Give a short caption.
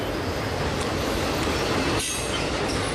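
Autorack freight cars rolling past with a steady rumble and clatter of wheels on rail.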